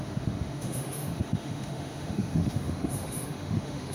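High-pitched animal squeaks played from a phone's small speaker, coming in quick pairs about a second in and again about three seconds in, over irregular low knocks and rumble.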